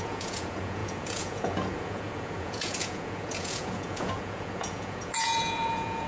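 Light clicks of onion pieces dropped into a plastic hand chopper, then about five seconds in a sharp metallic clink against a stainless steel bowl that rings on with a clear tone for about a second.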